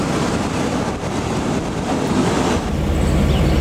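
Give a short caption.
Steady road noise inside a moving van, with wind rushing in at the open driver's window.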